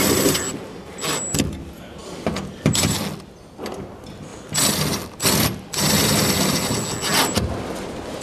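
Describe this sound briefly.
Cordless drill spinning mirror-base bolts into a car door in a series of short bursts, stopping and starting several times, with a thin motor whine in the longer runs.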